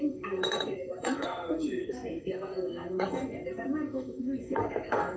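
Porcelain teacup and its pierced-rim china saucer clinking as they are picked up, turned and set down on the table: several sharp china clinks, the loudest near the end.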